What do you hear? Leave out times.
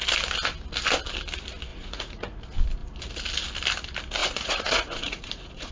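Foil wrapper of a trading-card pack crinkling and tearing as it is opened by hand, in irregular bursts.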